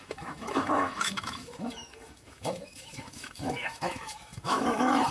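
A working dog barking in short, irregular bursts, the loudest a little after four seconds in.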